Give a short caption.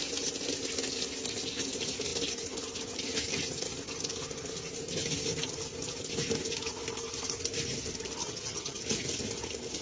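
Top-loading washing machine filling: water pours steadily from the fill inlet and splashes onto the bottom of the empty stainless steel tub.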